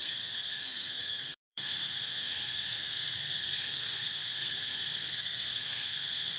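Steady, unbroken drone of forest insects, a high shrill buzz with a lower second band. It drops out completely for a split second about one and a half seconds in.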